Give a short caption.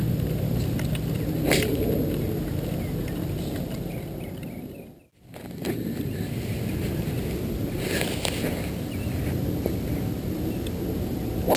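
Two golf shots, each a sharp click of the club face striking the ball.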